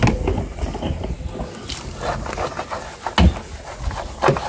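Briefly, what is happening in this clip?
A foam-covered alloy wheel being scrubbed by hand with a wash mitt and a wheel brush: soft wet rubbing with scattered clicks and knocks.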